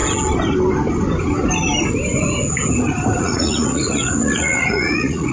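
Birds chirping with many short whistled calls, over a continuous high insect drone and a soft outdoor hiss. The sound cuts in abruptly just after the start.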